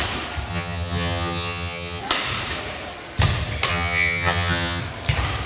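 Badminton rally: sharp racket strikes on the shuttlecock, roughly a second apart, among heavy thudding footfalls and lunges on the court floor, with a brief shoe squeak.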